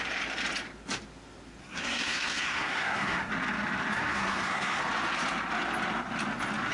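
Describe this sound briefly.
Wooden toy train engines and track pieces handled on a wooden train table: clacks and knocks of wooden pieces, with long stretches of rattling as an engine's wheels are pushed along the wooden track.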